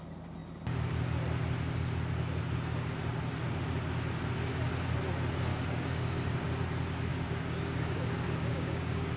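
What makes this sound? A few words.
boat engine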